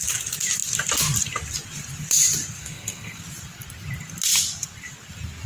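Two sharp cracks of dry firewood being broken up, about two seconds apart, among rustling of dry leaves and twigs.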